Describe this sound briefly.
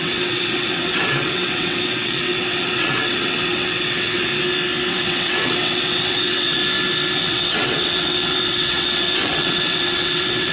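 CNC nesting router's gang-drilling head boring holes in a particleboard panel: a steady high-pitched whine from the spindle and drill motors.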